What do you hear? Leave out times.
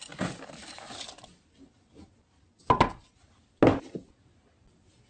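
Close-up kitchen preparation sounds: a series of clicks, knocks and scrapes of utensils, including a wooden pestle mashing cooked rice in a glass bowl. The sounds come in separate stretches with two short gaps of silence.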